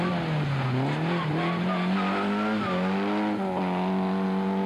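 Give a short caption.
A rally car engine revving hard on a loose gravel stage.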